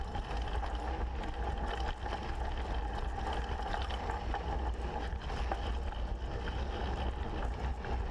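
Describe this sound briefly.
Mountain bike riding fast down a rough dirt forest trail: steady wind buffeting on the camera's microphone, tyres rumbling over the dirt, and frequent rattles and knocks from the bike over roots and bumps.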